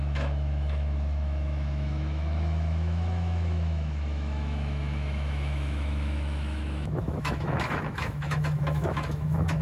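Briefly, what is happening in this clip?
Compact articulated loader's engine running steadily.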